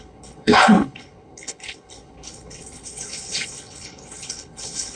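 Water running and splashing in a kitchen sink under the faucet, steadier in the second half, with one brief loud noise about a second in.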